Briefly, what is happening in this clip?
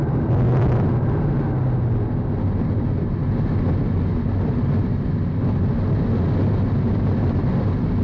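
Loud, steady drone inside a glider cockpit during an aerotow launch: the tow plane's engine and propeller ahead, with the rush of air past the canopy.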